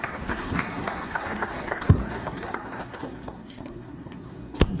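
Audience applauding, dying away after about three seconds, with two knocks, one about two seconds in and one near the end.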